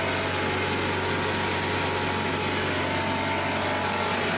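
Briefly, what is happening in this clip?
Honda CBR600 F3's inline-four engine running steadily, with a slight change in pitch here and there.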